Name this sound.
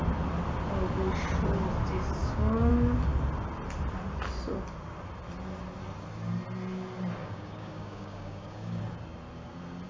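vehicle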